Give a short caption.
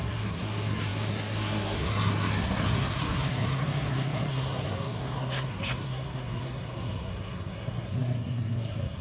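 Road traffic: a motor vehicle's engine running with a steady low hum.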